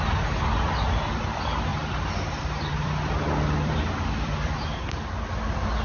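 Low, steady background rumble with a faint hum, broken by one sharp click about four and a half seconds in.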